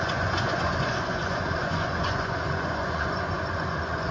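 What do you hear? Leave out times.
Yanmar YT490A tractor's diesel engine running steadily, driving a rear rotary tiller through the soil.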